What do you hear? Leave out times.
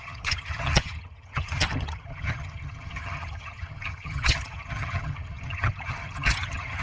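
Whitewater rapids rushing around a kayak, with waves breaking over its bow in frequent sharp splashes over a steady low rumble.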